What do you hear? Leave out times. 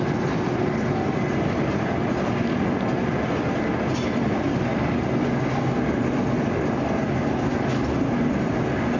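Cotton-seed oil mill machinery running: a loud, steady mechanical rattle and rumble with a low hum underneath.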